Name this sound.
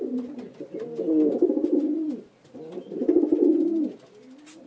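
pigeon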